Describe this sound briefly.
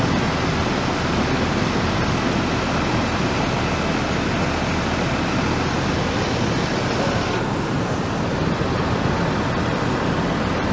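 Steady, loud rush of fast-flowing floodwater.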